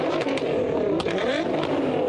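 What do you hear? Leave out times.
Several Nissan GT-R twin-turbo V6 engines revving at the same time, their pitches rising and falling over one another without a break, with frequent sharp exhaust crackles.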